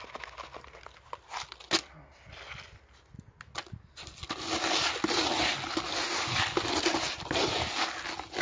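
Gritty potting soil being scooped from a bucket with a small plastic pot and poured into a terracotta pot: a few scattered clicks and knocks at first, then a steady, louder gritty rustle from about halfway through.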